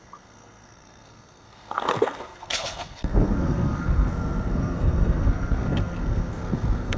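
A golden perch let go into the water with a splash about one and a half seconds in, and another sharp splash just after. Then a loud, steady, low rumbling noise with a faint high whine.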